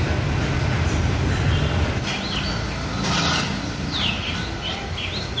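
A small bird chirping: short high chirps starting about two seconds in, coming roughly twice a second near the end, over a steady low background rumble.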